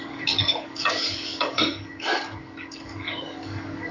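Eating utensil scraping and clinking against a dish in a quick cluster of sharp strokes during the first half, over a steady hum.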